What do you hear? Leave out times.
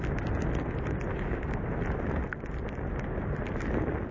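BMW motorcycle riding on a wet road in rain.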